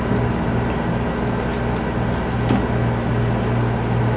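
A steady low mechanical hum, with a faint click about halfway through.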